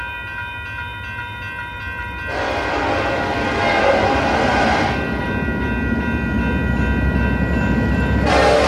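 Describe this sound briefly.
Union Pacific diesel freight locomotive's air horn sounding five blasts for a grade crossing.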